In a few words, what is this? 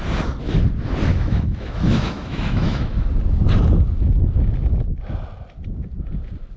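footsteps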